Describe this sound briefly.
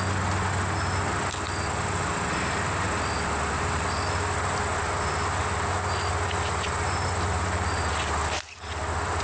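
Golf clubs striking balls off the tee.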